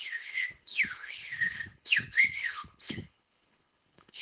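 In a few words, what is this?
straw whistle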